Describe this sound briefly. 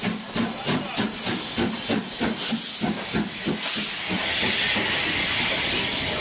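Steam locomotive 5428 chuffing as it approaches.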